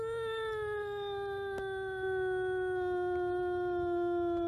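A cat's long, drawn-out yowl, held for about five seconds and slowly falling in pitch before breaking off: the threatening yowl of a cat squaring off against another cat.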